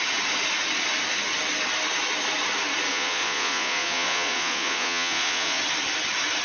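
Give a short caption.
Band sawmill running with its blade sawing through a log, a loud, steady noise of blade through wood over the machine's running.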